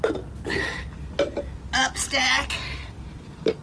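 Plastic stacking cups set down on a concrete driveway, three sharp clacks, between strained breaths and short grunts of effort from a man stacking in a push-up position.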